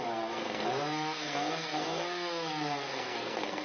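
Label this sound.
tiller engine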